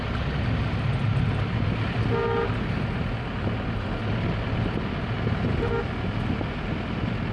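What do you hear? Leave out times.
Engine and road noise of a moving vehicle, heard from inside it, steady throughout. A vehicle horn toots four short times, spread through the clip.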